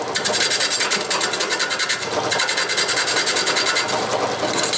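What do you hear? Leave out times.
A turning gouge cutting a wooden blank that spins off-center on a slow homemade lathe. The cut is an interrupted, rapid rough chatter, because the tool meets the eccentric wood each time it comes around. It eases off briefly a few times as the tool is drawn back.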